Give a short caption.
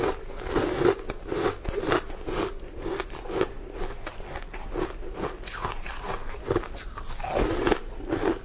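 Crunchy biting and chewing of breadcrumb-coated food, a dense run of crisp crackling crunches throughout.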